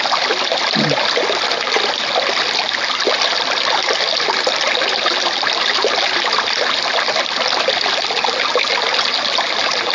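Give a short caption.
Shallow stream trickling steadily, an even rush of flowing water.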